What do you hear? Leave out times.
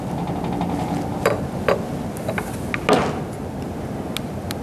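Scattered light plastic clicks and knocks.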